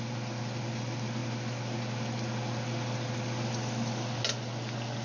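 Corn tortillas sizzling steadily in hot vegetable oil in a frying pan, over a steady low hum. A single sharp click about four seconds in, like the metal tongs tapping the pan.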